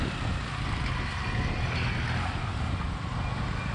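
Motorcycle engine running steadily while riding, a continuous low rumble.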